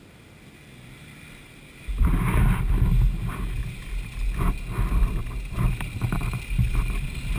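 Irregular low rumbling, rubbing and sharp knocks on a camera mounted on a dirt bike, as a rider in motocross gear moves against the bike and jostles it. The noise starts suddenly about two seconds in, and the loudest knock comes near the end.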